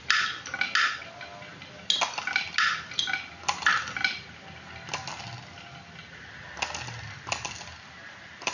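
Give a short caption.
Glass marbles rolling down a wooden zigzag marble-run slope, clicking against the wood at each bend.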